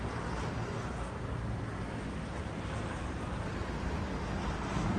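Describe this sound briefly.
Open-air city ambience: a steady rumble of road traffic with wind on the microphone.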